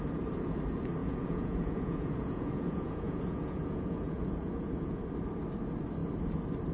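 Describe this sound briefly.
Steady drone inside a jet airliner's cabin in cruise: engine and airflow noise, mostly low, with a faint steady whine above it.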